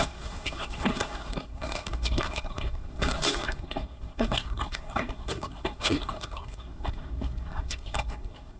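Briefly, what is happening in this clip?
A person eating close to the microphone: biting, chewing and crunching food.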